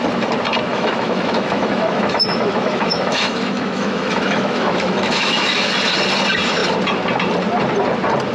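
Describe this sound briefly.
2004 Daewoo SL225LC-V excavator's mechanical diesel engine running under load while the machine is worked, with a steady clatter of metal clanks and creaks from the moving undercarriage and upper structure.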